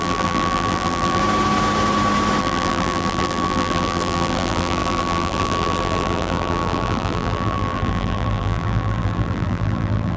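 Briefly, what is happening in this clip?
Westa W900 snow blower on a Fendt tractor running and throwing snow: a steady high whine from the blower and a hiss of blown snow over the tractor's diesel engine.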